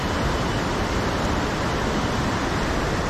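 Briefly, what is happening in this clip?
Large waterfall in heavy monsoon flow: a loud, steady rush of falling water that does not change.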